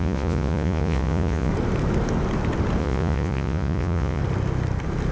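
Motorcycle riding at road speed: a steady engine drone under heavy wind and road rumble on the rider's camera mic, with scattered small ticks throughout.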